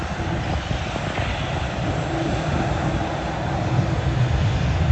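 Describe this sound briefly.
Boeing 787 Dreamliner's jet engines running as the airliner rolls past and turns onto the runway.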